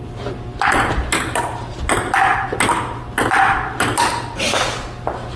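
Table tennis rally: the ball clicking sharply off the paddles and the table in quick alternation, about three hits a second. It starts about half a second in and stops shortly before the end.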